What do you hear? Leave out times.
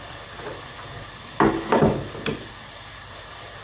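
A metal slotted utensil clicking against a wire rack and metal tray.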